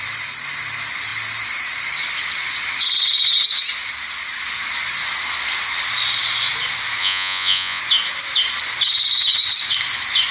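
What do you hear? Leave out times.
Blue tit singing.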